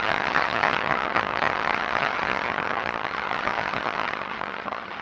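Audience applauding: dense clapping from a crowd that fades out near the end.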